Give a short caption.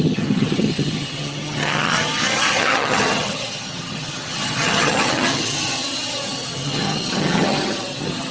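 Align T-Rex 600 Pro radio-controlled helicopter in flight: a steady hum from its main rotor and drivetrain that swells and fades several times.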